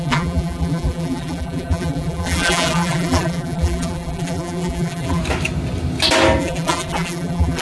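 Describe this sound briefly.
Irregular sharp metal knocks and clanks, about a dozen, as a hand tool is worked against a metal part on a steel shop cart.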